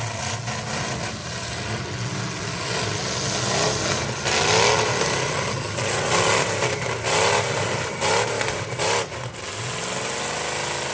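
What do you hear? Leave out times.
Several demolition-derby pickup truck engines running and revving hard, pitch swinging up and down.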